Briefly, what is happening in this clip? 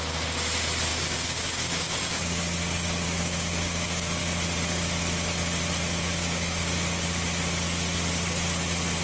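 Large industrial band sawmill running with a steady, deep machine hum while the blade saws a wide slab from a big log on the carriage.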